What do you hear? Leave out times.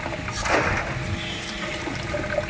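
A Bunyip PA13 water-powered pump delivers a thin stream of water that trickles into a plastic measuring jug, running at about 2 litres a minute against high pressure.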